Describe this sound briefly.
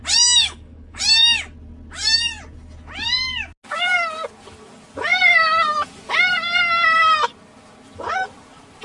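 Cat meowing over and over.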